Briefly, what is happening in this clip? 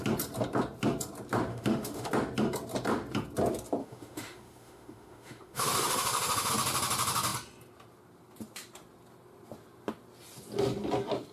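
Hand-tool and air-tool work on a car's rear body structure.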